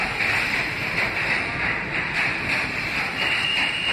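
An NYC Subway R160A train running out of an underground station at speed: a steady rush and rumble of steel wheels on rail, with faint irregular clicks. A steady high-pitched tone comes in about three and a half seconds in as the tail end passes.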